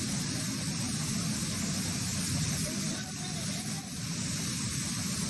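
Heavy rain and floodwater running through a flooded street: a steady rushing noise, picked up on a phone's microphone.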